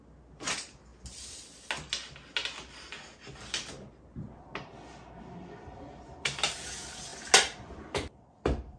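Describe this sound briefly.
Clicks, rustles and scrapes of a tape measure and hand tools being worked against a drywall wall.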